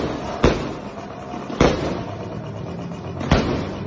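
Fireworks exploding: four sharp bangs at uneven intervals, about half a second to nearly two seconds apart, each trailing off briefly.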